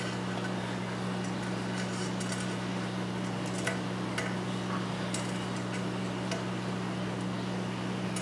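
Scattered small metallic clicks and taps as a small screwdriver works screws and washers along an aluminium LED heatsink, over a steady low hum.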